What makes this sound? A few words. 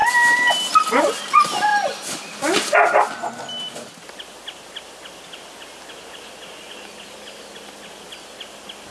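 dog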